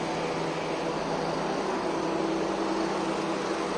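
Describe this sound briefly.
Refrigeration condensing unit running: a steady machine hum of the compressor and condenser fan, with a few low level tones over a noisy rush.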